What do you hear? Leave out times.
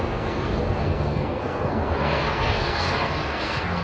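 Jet-fuelled turbine engine of a large radio-controlled F-16 model jet running in flight. Its whine and rushing noise swell and fade as it makes passes.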